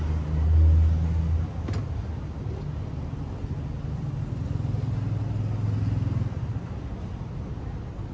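Road traffic: motor vehicle engines passing close by, a low hum that swells about half a second in and again from about three and a half to six seconds in. A single sharp click comes about one and a half seconds in.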